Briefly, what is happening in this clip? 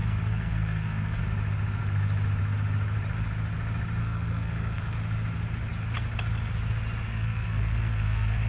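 A small engine running steadily at one even pitch.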